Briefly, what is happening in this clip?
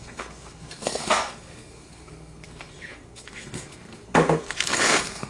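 Kitchen utensils and dishes clinking and knocking on a countertop.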